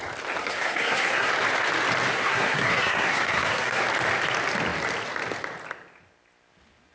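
Audience applauding at the end of a talk, building within the first second, holding steady, then dying away about six seconds in.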